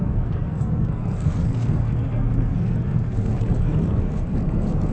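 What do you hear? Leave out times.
An LRT Line 2 light-rail train running on elevated track, heard from inside the car: a steady low rumble of wheels on rail.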